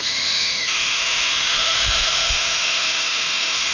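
A cordless drill runs briefly while boring a small steel tab clamped in a vise. About a second in, an angle grinder starts cutting small steel parts: a loud, steady hiss with a faint whine running under it.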